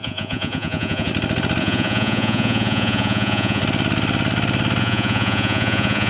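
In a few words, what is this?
tractor engine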